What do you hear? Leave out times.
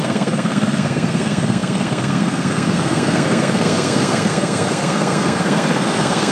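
Military turbine helicopter running close by.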